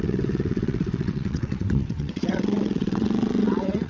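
Motorcycle engine running close by, its firing a rapid, steady pulse, growing louder for about a second past the middle.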